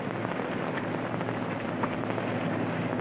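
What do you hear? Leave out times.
Crackling, hissy old film soundtrack noise.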